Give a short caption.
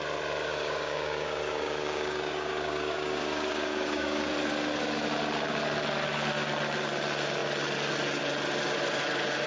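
Life Flight medical helicopter lifting off and climbing away: turbine engine and rotor running at take-off power.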